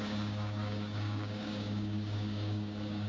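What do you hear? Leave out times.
Twin-engine turboprop airplane on its takeoff roll.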